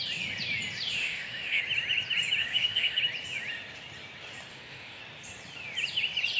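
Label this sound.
wild turkey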